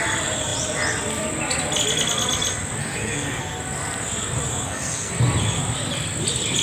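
Outdoor ambience: a steady high-pitched insect buzz with scattered bird chirps, and a single thump a little past halfway.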